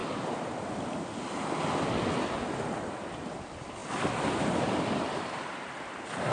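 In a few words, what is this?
ocean waves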